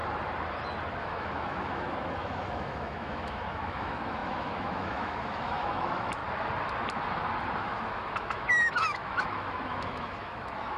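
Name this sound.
bird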